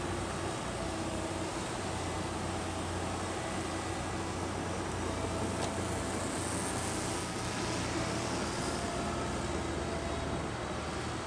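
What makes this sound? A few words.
construction machinery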